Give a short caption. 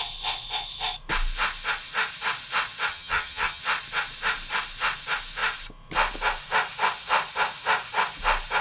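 Steam locomotive chuffing from a DCC sound decoder's Wheeltappers 1P sound file, played through a series of small model-railway speakers in turn.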